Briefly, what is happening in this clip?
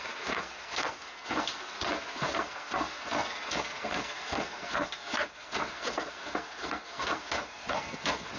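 Red brick tamping beetle-rearing substrate down hard in a plastic case, packing it firmly.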